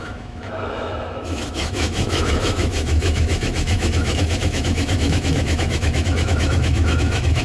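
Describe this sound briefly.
Hand-drill friction fire: a mule's tail (horseweed) stalk spindle spun back and forth between the palms, grinding into a cedar hearth board with a fast, steady rubbing rasp.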